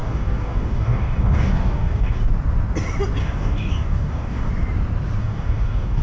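Wind rumbling unevenly on the microphone outdoors, with a sharp click about three seconds in and a few brief high tones just after it.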